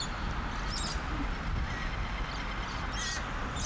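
Wind rumbling on the microphone, with a few faint bird calls.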